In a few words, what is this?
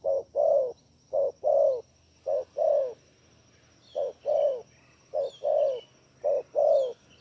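dove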